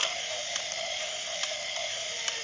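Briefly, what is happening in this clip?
Small battery-powered gear motor of a walking toy dinosaur whirring steadily with a slightly wavering pitch, with irregular plastic clicks from its gearbox and legs.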